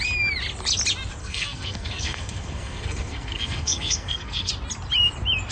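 Many small aviary birds calling and chirping together: an arching whistle near the start, quick chirps and short trills, then a few brief level whistles near the end.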